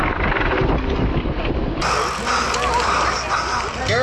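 Wind buffeting a helmet-mounted camera's microphone as a BMX rider rides along, a steady low rumble mixed with tyre noise.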